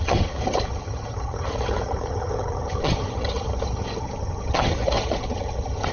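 Sharp chopping strikes of a dodos chisel blade being jabbed into the tough base of an oil palm frond. The strikes come irregularly, the strongest about halfway and three-quarters through, with a quick run of lighter ones near the end. A steady high insect drone runs underneath.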